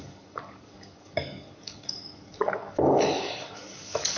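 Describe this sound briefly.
Scattered light clinks and knocks of a drinking glass and tableware being handled at a table.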